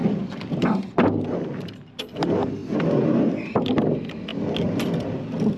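Paint cans and boxes being handled and shifted between vehicles: repeated scraping and sliding with sharp knocks and metal clinks as they are set down.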